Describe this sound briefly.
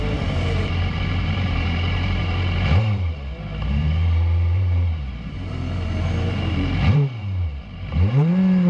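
BMW S1000RR's inline-four engine heard from the rider's seat.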